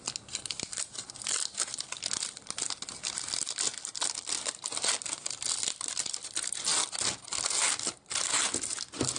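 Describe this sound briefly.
Foil wrapper of a 1995 Spawn Widevision trading card pack being torn open and crinkled.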